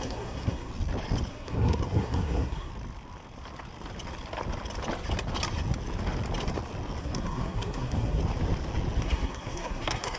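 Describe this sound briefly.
Specialized Demo downhill mountain bike ridden fast down a loose, dry dirt trail, heard from a handlebar-mounted GoPro: a continuous deep rumble of wind on the microphone and tyres on dirt, broken by frequent knocks and rattles as the bike hits bumps.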